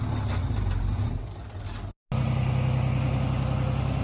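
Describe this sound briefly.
Heavy diesel earthmoving machinery running under load.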